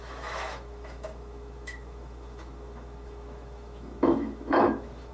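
Metal baking tray and dishes clattering as sweet potato fries are handled: a soft scrape and a few light clicks, then two loud clanks near the end, over a faint steady hum.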